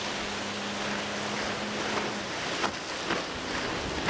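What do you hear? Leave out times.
Yamaha outboard motor on a Triton bay boat running at speed through choppy water.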